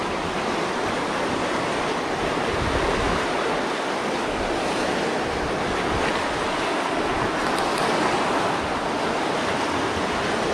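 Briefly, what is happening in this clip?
Fast river water rushing steadily over rocks, the river running high with runoff.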